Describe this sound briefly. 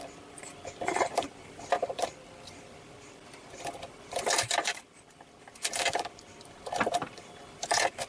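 Hand tools and a wooden round being handled on a tiled workbench: scattered clicks, knocks and clatter as things are picked up and set down, with quiet pauses between.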